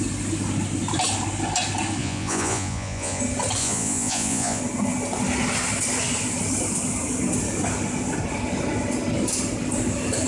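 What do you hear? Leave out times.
Automatic cable tie machine at work in a factory, with sharp clicks from the tie gun firing and metal parts being handled, over a steady machine hum.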